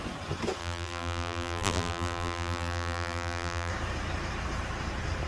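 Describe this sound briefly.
Heavy machinery engine running steadily with a low rumble.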